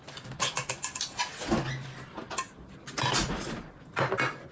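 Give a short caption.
Chopsticks and bowls clinking during a meal: a scattered run of small clicks and clinks.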